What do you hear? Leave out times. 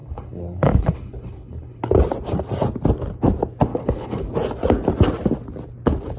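Cardboard box being handled and opened by hand.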